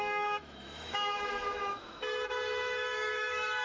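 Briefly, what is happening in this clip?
Car horns honking in a run of five blasts: three short toots.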